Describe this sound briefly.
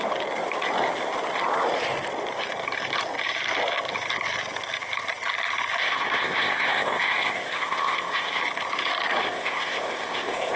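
Riding noise from a Honda Vario automatic scooter under way: a steady mix of engine and road noise with no clear engine note.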